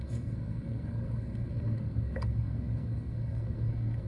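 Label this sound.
cat toy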